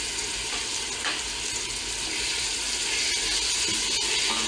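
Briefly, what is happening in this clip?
Chopped onion and grated carrot sizzling in oil in a stainless steel pot while a wooden spoon stirs and scrapes, with a few sharp knocks of the spoon against the pot.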